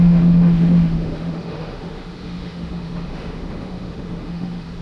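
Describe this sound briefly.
Falcon 9 rocket ascent audio on the launch feed.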